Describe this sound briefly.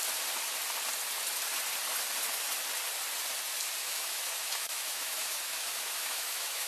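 Steady rain falling: an even hiss of countless drops, with fine ticks of single drops through it.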